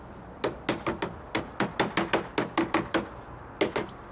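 Sheet lead being tapped down into place: about fifteen sharp taps in quick succession, with a short pause before the last two.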